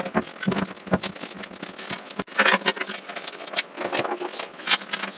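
Scattered metal clicks and knocks of winch mounting hardware being handled: bolts, washers and the winch itself shifting on a steel mounting plate while the bolts are fitted up from underneath. The knocks come irregularly, with a louder cluster about two and a half seconds in.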